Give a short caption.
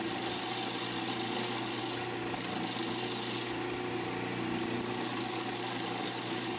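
Pen-turning lathe running while a skew chisel cuts a square zebra-pattern acrylic resin blank. A steady motor hum sits under a hissing cut that comes and goes in several passes, with the tool chipping against the blank's still-square corners.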